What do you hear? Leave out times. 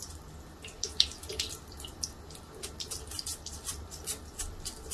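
Water from a tap running into a ceramic bathroom basin, with many irregular splashes and drips as a small rubber stamp is rinsed and scrubbed under the stream.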